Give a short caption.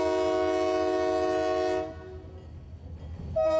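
Diesel locomotive's multi-note air horn sounding for a road crossing: a short blast.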